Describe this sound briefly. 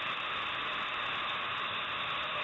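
Sport motorcycle engine running hard at high revs, heard from the bike's onboard camera under heavy wind rush.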